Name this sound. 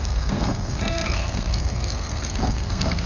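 piglet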